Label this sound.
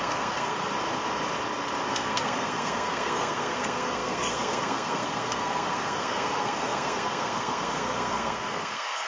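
motorcycle engine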